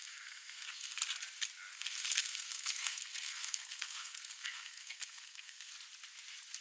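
Hoofbeats of a horse galloping over dry, dusty ground, a rapid patter of sharp clicks that swells as the horse passes close, loudest about two and a half seconds in, then fades.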